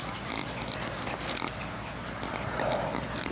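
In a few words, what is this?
dog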